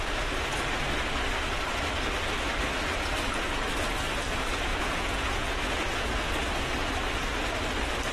berlin, sanderstraße: unter balkon - the city, the country & me: under balcony
the city, the country & me: june 5, 2012
99 facets of rain
5 June, 03:39